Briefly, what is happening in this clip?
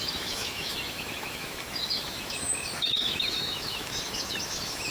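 Wild songbirds singing and twittering, many short high phrases overlapping through the whole stretch, over a steady outdoor hiss.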